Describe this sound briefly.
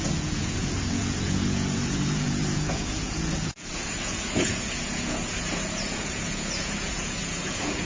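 Shop room ambience: a steady hiss with a constant high whine.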